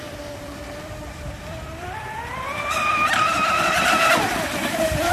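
Electric RC speedboat on 6S LiPo power running flat out across the water, its motor giving a high whine that climbs sharply in pitch about one and a half to two and a half seconds in, holds, then drops back about four seconds in, growing louder overall.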